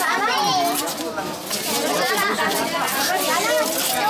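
Children's high-pitched voices calling and chattering over a background of adult conversation in a crowd.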